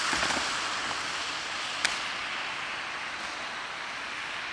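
Steady rushing outdoor noise on a camera microphone, with a few light knocks about half a second in and one sharp click about two seconds in.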